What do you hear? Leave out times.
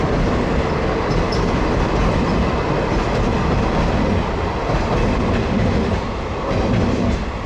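Indian Railways passenger train's coaches rolling past at speed: a steady rumble and clatter of wheels over rail joints, with short high-pitched wheel squeals now and then.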